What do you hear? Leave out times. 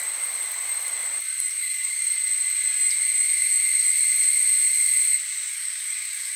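Hot oil sizzling steadily in an iron kadai as breadcrumbed chicken cutlets deep-fry.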